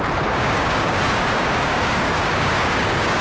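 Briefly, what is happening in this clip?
Loud, steady wind rush buffeting the microphone of a moving camera, mixed with the rumble of tyres rolling over a gravel track.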